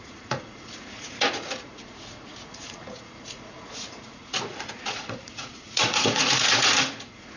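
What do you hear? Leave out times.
Thin sticks of dried noodles clicking and rattling against a clear plastic microwave noodle cooker in a stainless steel sink: scattered light clicks and taps.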